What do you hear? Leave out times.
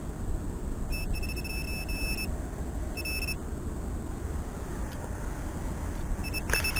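Metal-detecting pinpointer beeping in short bursts and rapid pulses of a high tone as it is probed in a dug hole of soil, over a steady wind rumble on the microphone.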